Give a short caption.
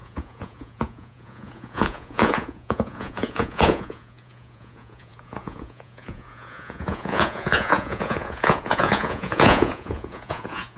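Scissors cutting through the packing tape on a cardboard shipping box, with tape tearing and cardboard crinkling.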